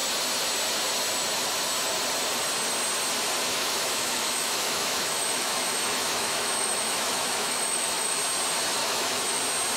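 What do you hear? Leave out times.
Homemade turbojet engine with an unlit afterburner fitted, running at power on a test stand.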